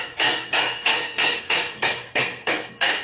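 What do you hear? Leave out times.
Soft-faced hammer pounding a split taper bushing onto an electric motor's keyed shaft.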